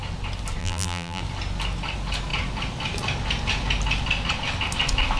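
Fried water beetle shells crackling and snapping as they are pulled apart by hand and crunched while chewing: many sharp little cracks over a steady low rumble.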